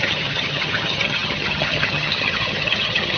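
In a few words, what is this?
running water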